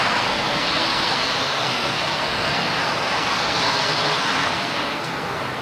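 A passing vehicle: a steady rushing noise that eases off about a second before the end.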